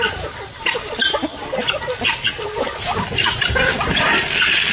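Chickens clucking amid a mixed flock pecking at scattered corn kernels, with short calls and irregular sharp clicks scattered through it.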